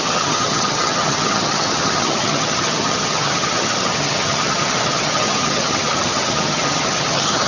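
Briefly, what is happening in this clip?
White water of a rocky forest river rushing and cascading over boulders, a steady unbroken rush, with a thin steady high tone above it.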